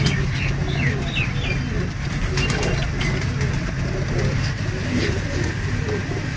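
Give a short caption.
Domestic pigeons cooing, a low coo repeated over and over, with scattered short clicks.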